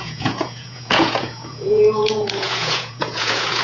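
Cardboard router box and its tray being handled: a sharp knock about a second in, a few lighter taps, then cardboard rubbing and sliding as the router is lifted out near the end. A steady low hum runs underneath.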